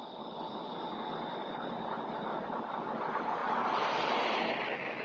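Rushing noise of a passing vehicle that builds to its loudest about three and a half seconds in and then fades away near the end.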